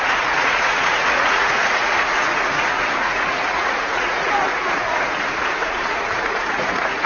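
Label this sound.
audience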